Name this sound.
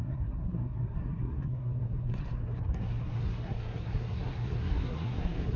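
cat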